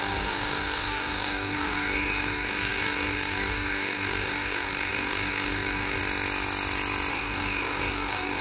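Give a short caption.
Ryobi cordless tire inflator running steadily, pumping air into a freshly mounted dirt bike tire to seat the bead, which usually pops up at about 16 to 20 psi. Its battery is running a little low.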